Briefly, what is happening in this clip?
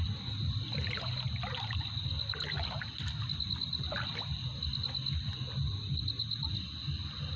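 Water splashing and dripping as a wet cast net is hauled up out of shallow river water, in a string of short splashes, over a steady high-pitched pulsing chirp.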